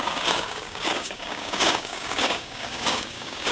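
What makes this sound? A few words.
footsteps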